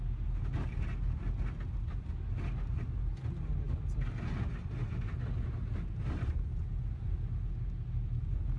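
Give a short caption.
Inside a moving car on a wet, slushy street: a steady low rumble of the engine and tyres on the wet road.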